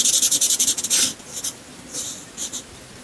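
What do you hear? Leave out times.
Art marker tips rubbing across paper while colouring: several long scratchy passes.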